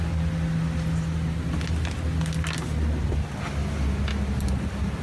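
A boat's outboard motors running with a steady low hum, with a few short clicks and knocks of handled gear over it.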